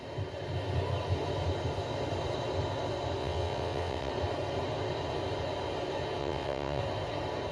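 A mudflow torrent of muddy water and debris rushing down a street: a steady, low rumbling rush without break, heard re-recorded from a screen's speaker.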